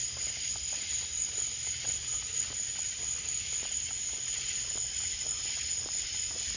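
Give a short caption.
Night chorus of crickets and other insects: a steady, pulsing high trill over a steady low rumble, with scattered faint ticks.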